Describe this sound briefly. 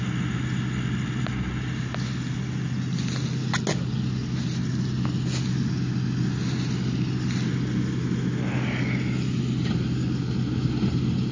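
A vehicle engine running steadily.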